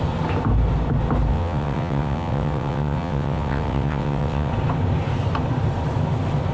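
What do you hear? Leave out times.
An enclosed 3D printer being handled and set down on a wooden workbench.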